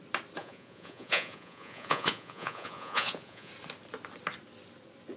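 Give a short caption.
Hard plastic toy figures handled on a tabletop: irregular light clicks and knocks as the rider figure and armor saddle are taken off a Panthor figure and it is set down.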